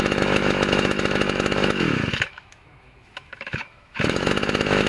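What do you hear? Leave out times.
Zenoah Komatsu G3K brush cutter's 33cc two-stroke engine revved up to a high, steady pitch.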